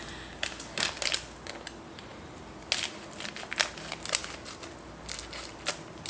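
Scissors snipping open a small instant-coffee sachet, the plastic packet crinkling in the hands in a string of short, irregular crackles.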